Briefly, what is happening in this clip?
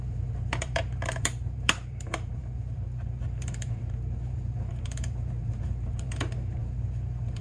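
Hand tools and small metal fasteners clicking and tapping at irregular intervals, over a steady low hum.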